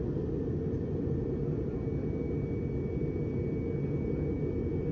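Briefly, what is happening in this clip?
Airplane cabin noise in flight: a steady low roar, with a faint high whine above it.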